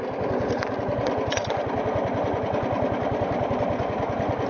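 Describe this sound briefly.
Riding lawn tractor's small engine running steadily with a rapid, even firing beat.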